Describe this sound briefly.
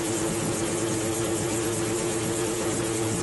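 Mosquito XE microlight helicopter running on the ground with its main rotor turning: a loud, steady engine and rotor sound with a slight regular wobble.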